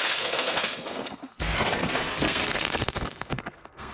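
A car tyre crushing things under its weight: loud crunching as plastic cups of candy-coated chocolates break, then, after a sudden change about one and a half seconds in, a dense run of sharp cracks and pops that thins out toward the end.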